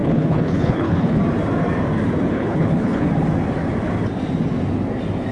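U.S. Coast Guard rescue helicopter hovering over the ship: a loud, steady rotor and engine noise with a deep rumble.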